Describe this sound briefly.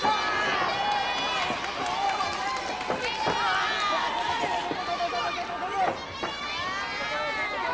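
Crowd of high-pitched voices shouting and cheering over one another at a pro-wrestling match, with a few thuds of bodies on the ring canvas.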